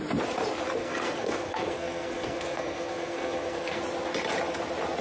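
Scattered light clicks, taps and knocks of things being handled on a cluttered desk and around the cables behind a TV, over a steady low hum.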